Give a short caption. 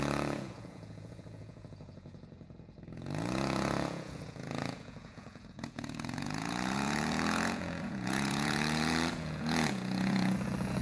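Go-kart powered by a Dnepr MT10-36 650 cc four-stroke flat-twin motorcycle engine, revving up and easing off over and over in surges, its pitch climbing with each burst of throttle.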